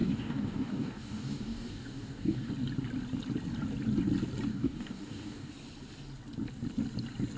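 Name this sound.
underwater bubbles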